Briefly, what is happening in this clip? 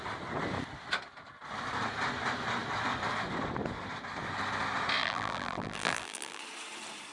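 Heavy truck engine running as the overloaded truck crawls along, with a few sharp knocks.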